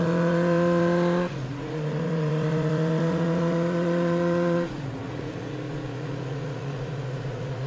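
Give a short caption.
Motorcycle engine accelerating through the gears. Its pitch climbs.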